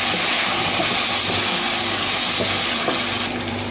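Chicken pieces and ginger-garlic paste sizzling in hot oil in a non-stick wok, stirred with a wooden spoon, with a few faint knocks of the spoon. The sizzle eases a little near the end.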